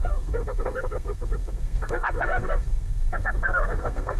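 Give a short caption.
A flock of sandgrouse calling.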